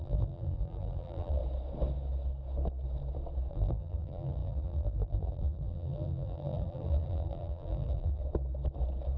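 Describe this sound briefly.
Steady low rumble of a mountain bike's knobby tyre rolling slowly over a rough dirt road, with frequent small knocks and rattles through the bike-mounted camera.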